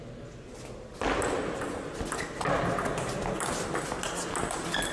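Table tennis rally: the celluloid-type ball struck by paddles and bouncing on the table, making a sharp first hit about half a second in, then a quick, irregular run of clicks. A brief high squeak sounds near the end.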